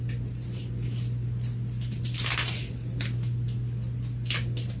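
Duct tape being handled and wrapped around an axe head: light rustles and small clicks, with a short ripping burst about halfway through as a strip is pulled off the roll, and a briefer one near the end.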